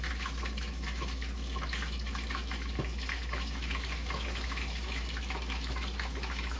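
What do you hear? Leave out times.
Milkfish frying in hot oil in a covered pan: a steady hiss dotted with many small crackles and pops of spattering oil.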